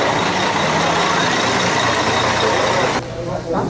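Loud mix of a bus engine running and many voices close by. It cuts off abruptly a little over three seconds in, and quieter talk follows.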